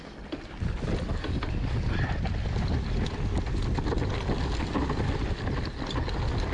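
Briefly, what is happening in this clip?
Wind buffeting the microphone over the rumble of mountain bike tyres on a dirt trail, with scattered clicks and rattles from the bike.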